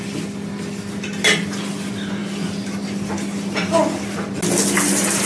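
Steel shovel scraping and scooping dry sand-and-cement mix across a concrete floor, with a sharp metal clank about a second in, over a steady hum. In the last second or so a steady hiss of water spraying from a hose takes over.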